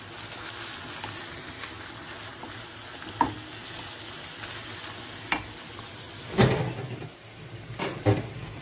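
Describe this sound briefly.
Minced pork and onion sizzling as they fry in a frying pan and are stirred with a wooden spoon, with a few sharp knocks scattered through.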